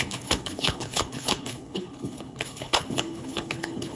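A deck of reading cards being shuffled by hand off-camera: a quick, irregular run of soft clicks and flicks as the cards slide over one another.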